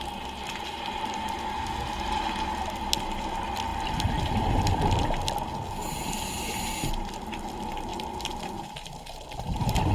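Scuba breathing heard underwater through the camera housing: a regulator inhale hissing about six seconds in, and exhaled bubbles gurgling low around four and a half seconds in and again near the end.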